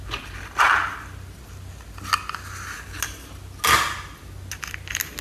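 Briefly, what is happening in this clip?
Small plastic pots being handled and opened, with sharp clicks as their lids come off and short rustles as glitter and sequins are tipped out, in a string of separate short sounds at irregular intervals.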